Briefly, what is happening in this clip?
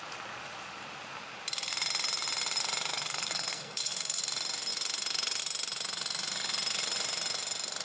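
Handheld power impact tool used on the railroad track, hammering rapidly and continuously.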